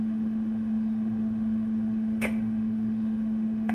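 A steady low hum, with one sharp click about two and a half seconds in and a fainter click near the end, as a small rubber drumstick grip is handled close to the microphone.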